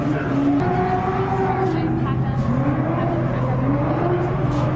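A performance car's engine running at high revs, its pitch rising and falling, with some tyre squeal, under a public-address announcer's voice.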